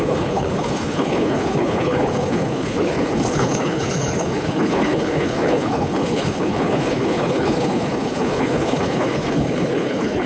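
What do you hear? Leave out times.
JR East 209 series electric train passing, its wheels clicking over the rail joints.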